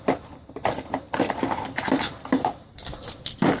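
Small tools and parts being handled and moved about: scattered light clicks, taps and rustles, the sharpest a little before the end.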